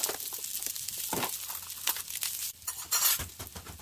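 Spatula stirring and scraping fried rice around a frying pan: irregular soft scrapes and taps, with a brief hiss about three seconds in.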